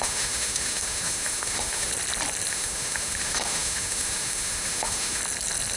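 A steady sizzle-like hiss with four sharp knocks of a kitchen knife on a wooden cutting board, spread one to two seconds apart.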